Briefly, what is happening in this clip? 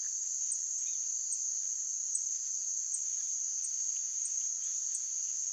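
Steady high-pitched insect chorus trilling without a break.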